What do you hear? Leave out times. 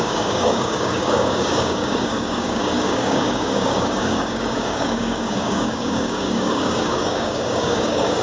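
Steady rush of water and low pump hum from running aquarium filters and air pumps.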